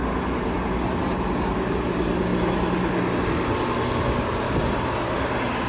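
TTC city bus idling at the curb, a steady low engine hum over street traffic noise, with a brief knock about four and a half seconds in.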